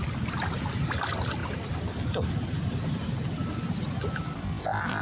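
Insects chirring at a high pitch in steady pulses, about two a second.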